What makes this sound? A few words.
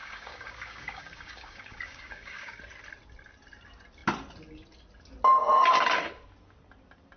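pouring liquid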